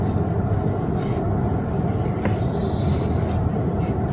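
Steady low room hum with faint clicks and rubbing from a camera being handled, and a brief faint high tone a little after halfway.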